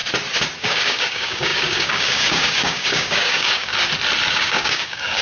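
Thin white plastic bag crinkling and crackling as it is wrung and twisted hard in both hands, with one sharp snap about four and a half seconds in.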